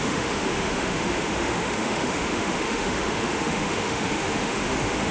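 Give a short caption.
Steady rushing of a shallow creek running over rocks and spilling over a low weir.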